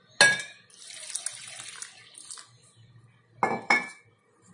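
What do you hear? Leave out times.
A wire whisk beating gram-flour batter in a glass bowl while water is poured in from a glass jug.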